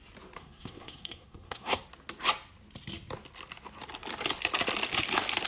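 Cardboard trading-card hanger boxes knocked and shifted against each other on a table, a few separate clicks and taps. From about three and a half seconds in, a continuous crackling and crinkling as a 2021 Panini Playoff football hanger box's packaging is torn open.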